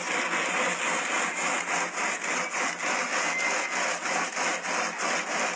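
Wooden paddle scraping and working the freezing nieve mixture against the inside of a metal garrafa set in ice: a steady run of quick, repeated rasps. The mix is thickening toward sorbet.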